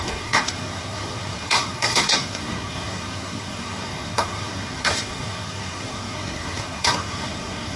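Metal spoon clinking and scraping against a stainless steel pot while stirring noodles: about ten short, ringing knocks at irregular intervals, bunched around two seconds in, with a sharp one near the end.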